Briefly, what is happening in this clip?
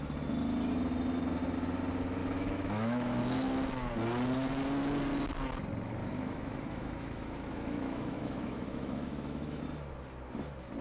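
Yamaha YZ125X two-stroke 125 cc single-cylinder dirt bike on the move.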